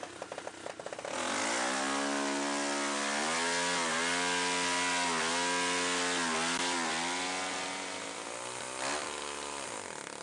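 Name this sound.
kart engine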